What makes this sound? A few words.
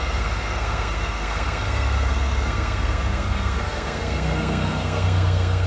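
heat gun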